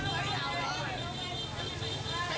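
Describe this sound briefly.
Busy crowd chatter, many voices talking over one another, over a steady low rumble of motor traffic.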